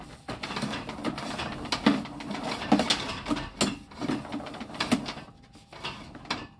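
Sewer inspection camera's push cable being pulled back through the line and reeled in, making irregular clicks, knocks and rubbing that die down about five and a half seconds in.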